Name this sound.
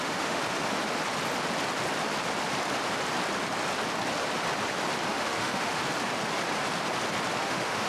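stream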